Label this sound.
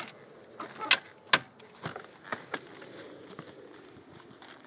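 footsteps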